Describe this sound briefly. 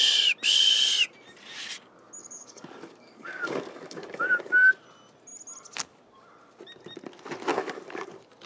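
Blue jays calling.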